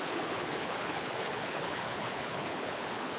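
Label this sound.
waterfall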